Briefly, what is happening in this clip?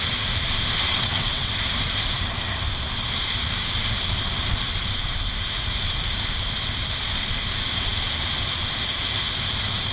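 Wind rushing over a handlebar-mounted camera's microphone as a road bike moves fast on tarmac, a steady rushing noise that grows gradually louder.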